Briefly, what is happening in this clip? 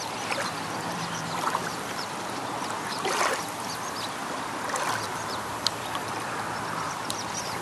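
Small waves lapping and trickling at the edge of a sandy beach, a steady wash full of little clicks and splashes.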